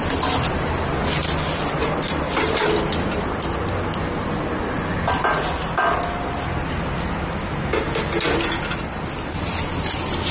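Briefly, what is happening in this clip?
Walnuts being grated by hand on a stainless steel box grater.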